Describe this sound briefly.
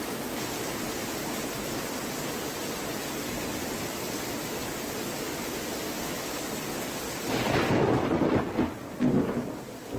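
Heavy rain pouring steadily.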